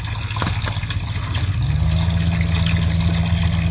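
Water trickling into a concrete water tank, over a steady low hum that grows louder about halfway through.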